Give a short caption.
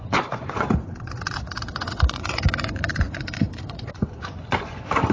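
Skateboard on a concrete driveway: wheels rolling and a series of sharp board clacks, pops and landings at irregular intervals, with a few short grunts or exclamations.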